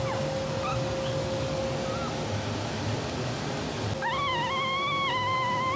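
Newborn English bulldog puppy giving a couple of faint short squeaks, then one longer wavering high-pitched cry of about two seconds that rises at its end. A steady faint tone hums underneath.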